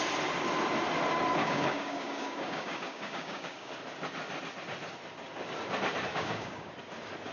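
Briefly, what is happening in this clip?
A CN double-stack intermodal freight train passing close by, its wheels running over rail joints in a steady clickety-clack.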